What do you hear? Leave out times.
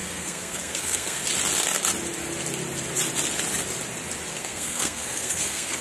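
Clear plastic wrap crinkling and rustling as it is pulled off a new gun chamber, over a steady hiss of rain.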